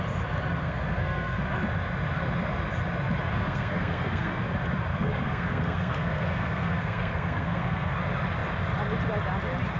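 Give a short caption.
NASA crawler-transporter's diesel engines running under load as it carries the SLS rocket, a steady low drone that holds even throughout.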